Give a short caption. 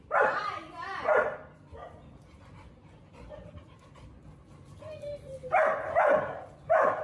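Large dog barking repeatedly, in short runs of two to four barks with pauses between.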